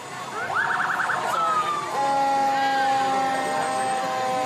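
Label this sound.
fire engine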